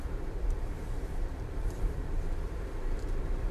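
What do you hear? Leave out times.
Steady low rumble of a car driving along at speed, heard inside the cabin: road and engine noise, heavy in the bass and without any distinct events.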